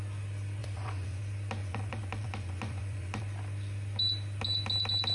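Air fryer's touch control panel beeping as its buttons are pressed to raise the cooking temperature: a few soft tapping clicks, then one short high beep and a quick run of about nine more in the second half. A low steady hum runs underneath.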